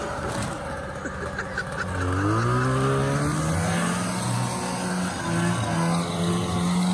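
Snowmobile engine running, revving up about two seconds in and then holding a steady high pitch.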